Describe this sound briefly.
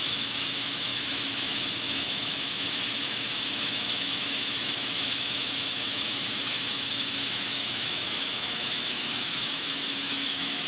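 The Strippit LVD PPEB 150/10 press brake's 20 hp hydraulic pump unit running steadily, a continuous hiss with a low hum and a higher whine.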